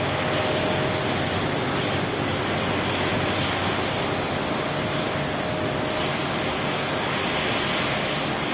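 Boeing 787-8 jet airliner's engines running steadily as it rolls out along the runway after touchdown: an even, steady noise with a faint steady whine over it.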